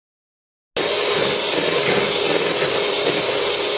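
Electric hand mixer running steadily with a whine, its beaters whisking eggs and sugar in a bowl; the sound cuts in suddenly about a second in after silence.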